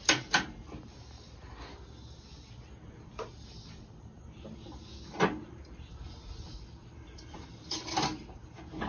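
Metal grilling tongs clicking and clacking against the cooking grate of a Weber Summit charcoal grill as slabs of raw baby back ribs are laid down and shifted. A few sharp knocks, bunched just after the start and again about seven and a half seconds in, with single ones in between.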